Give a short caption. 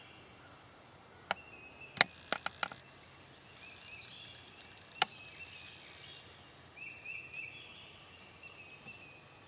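Woodland songbirds calling faintly, in short repeated chirping phrases, over the quiet hush of the woods.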